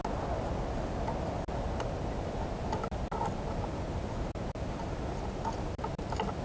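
Light metallic clicks and ticks as a feeler gauge blade and small steam-engine parts are handled, with a few sharper clicks near the end, over a steady faint background hum.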